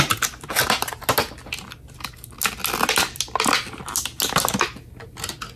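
Clear plastic packaging bag crinkling as a replacement laptop battery is pulled out of it: a run of irregular sharp crackles, loudest in the middle.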